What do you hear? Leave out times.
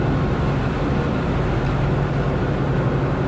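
Diesel locomotives idling at a station platform: a loud, steady low engine drone.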